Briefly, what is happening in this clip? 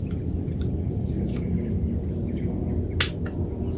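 Outdoor ambience.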